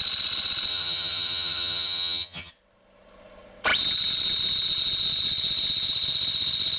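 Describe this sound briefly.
Crown texturing tool's serrated wheel pressed flat against the rim of a bowl spinning on a wood lathe, giving a really loud, piercing, steady high-pitched squeal.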